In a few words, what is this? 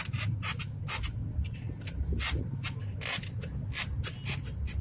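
handling noise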